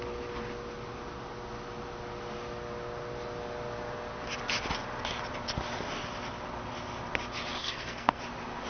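Handling and movement noise: a steady electrical hum, then from about halfway a run of scratchy rustling and rubbing with a few sharp clicks as the camera is moved out of the car.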